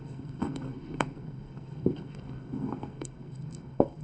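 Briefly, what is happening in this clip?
Sparse sharp metallic clicks and clinks as a small brass padlock and its keys are handled, with soft rubbing and rustling of the coated-canvas handbag as it is turned.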